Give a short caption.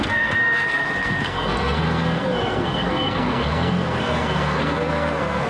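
Liebherr L566 wheel loader's diesel engine running under load, its pitch rising and falling again and again as the machine pushes and tips rubble.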